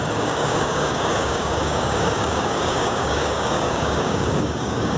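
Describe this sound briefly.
Heavy storm rain and rushing floodwater pouring through the streets, a steady roar of water.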